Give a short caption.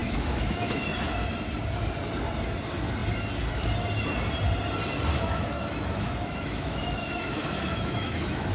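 Double-stack intermodal freight cars rolling past at speed: a steady rumble and clatter of steel wheels on rail, with faint high wheel squeal coming and going.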